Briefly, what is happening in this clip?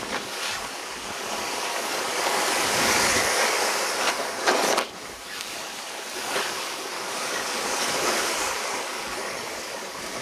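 Seawater rushing and splashing along the hull of a sailing yacht under way, with wind buffeting the microphone.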